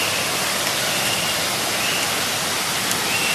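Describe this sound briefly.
Steady rush of a large rocky waterfall in heavy flow, a dense even noise.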